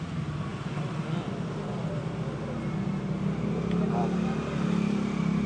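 Street traffic with a steady motorbike engine hum, growing louder about three and a half seconds in as a vehicle comes close.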